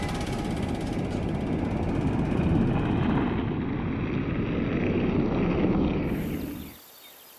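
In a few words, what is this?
noise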